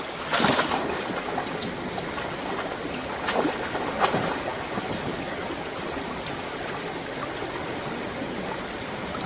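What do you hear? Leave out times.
Shallow stream running over rocks.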